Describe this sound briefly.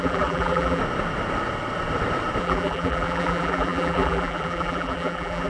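Honda CBR954RR inline-four sport bike cruising steadily at about 100 km/h, its engine note under a constant rush of wind over the camera's microphone.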